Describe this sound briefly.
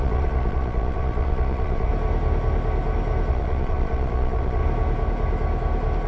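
CSX GP38-2 diesel-electric locomotive's EMD 16-cylinder 645 two-stroke diesel idling, a steady low throb with a thin steady whine above it.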